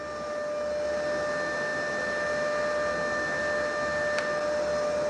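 Bosch GAS 35 wet/dry vacuum switched on: the motor spins up over about a second, then runs with a steady whine over a rushing airflow, with two sharp clicks near the end. It is running with an aftermarket filter whose rubber seal has been trimmed to fit.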